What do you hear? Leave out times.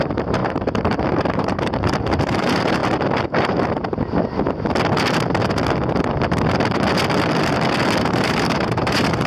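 Wind rushing over the microphone of a moving car, over the car's road and engine noise, with frequent brief gusts.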